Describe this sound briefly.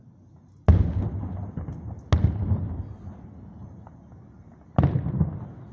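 Aerial fireworks shells bursting.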